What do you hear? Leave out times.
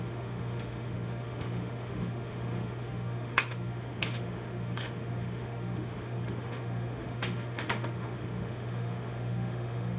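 Metal spatulas scraping and tapping on the frozen steel plate of a rolled-ice-cream machine as ice cream is spread flat, over a steady low hum from the machine's refrigeration unit.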